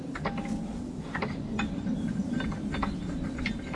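Light metal clicks and clinks, about a dozen scattered through, as a steel drawbar pin is worked by hand into a bushing in a Massey Ferguson 35's drawbar. They sound over a steady low rumble.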